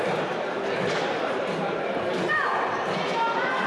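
Crowd chatter and shouting in a large hall around an armwrestling table. One voice gives a falling shout about two seconds in, and further shouts come near the end.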